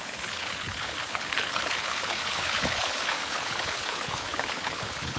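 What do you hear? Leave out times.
Ocean surf washing and breaking on a rocky lava shoreline, a steady rush, with wind buffeting the microphone in several brief gusts.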